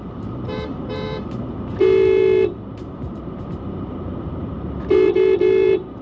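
Car horn sounding at a closed gate to call someone to open it: two short, fainter beeps about a second in, then one long loud blast, then three quick blasts near the end.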